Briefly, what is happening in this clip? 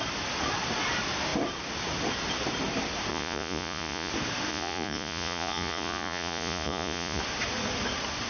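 A steady rushing hiss with indistinct voices in the background.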